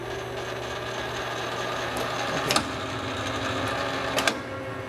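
Hardinge HLV-H precision toolroom lathe running steadily with its threading gears engaged, which makes it noisier, a gear whir. Two sharp clicks, about halfway and near the end, as a headstock lever is shifted.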